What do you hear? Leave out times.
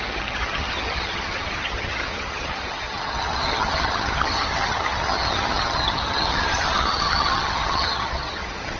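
Stream water running steadily.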